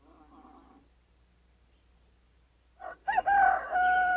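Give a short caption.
Drip coffee maker gurgling and hissing as it brews, with small pops and clicks.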